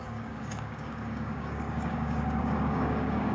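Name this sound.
engine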